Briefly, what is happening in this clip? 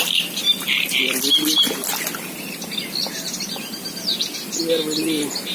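Small birds chirping.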